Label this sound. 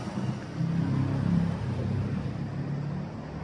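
vehicle engine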